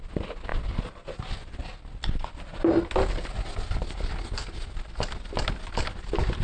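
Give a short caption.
A handheld duster wiping marker writing off a whiteboard.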